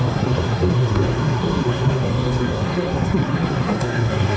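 Haas VF-2SS CNC vertical machining center running: a steady mechanical hum with a constant high whine, and a few light clicks.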